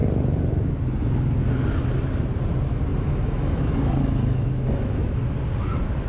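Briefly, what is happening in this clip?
Motorcycle engine running steadily while under way.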